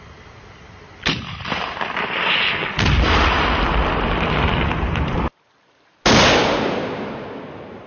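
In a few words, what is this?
explosion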